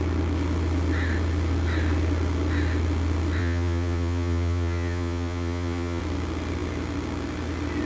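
A bird giving a run of short, high calls, four about a second apart and then two fainter ones, over a steady low hum.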